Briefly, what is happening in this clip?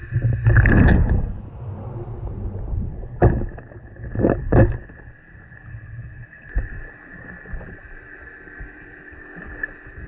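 Sound picked up underwater by a camera on a shelly seabed in the surf: a low rumble of moving water with scattered clicks and knocks, over a steady high hum.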